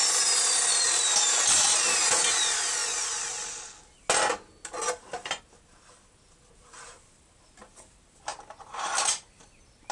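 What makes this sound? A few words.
chop saw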